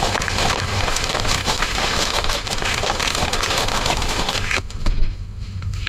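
Fingers swirling and pressing damp bran groundbait around a plastic basin: a dense, gritty scraping and squishing that stops about five seconds in, followed by a low thump.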